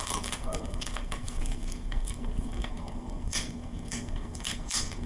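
Thin protective plastic film being peeled off a plastic cable modem's casing: light crackling and scattered small clicks, with a couple of sharper clicks in the second half.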